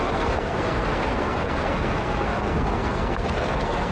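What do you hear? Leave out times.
Sea wind blowing across the microphone with small waves washing, a steady rushing noise.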